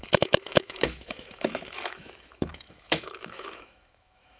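Paintball fire at close range: a string of sharp, irregular cracks and smacks, several packed into the first second and a few more spaced out up to about three seconds in, after which it goes quiet.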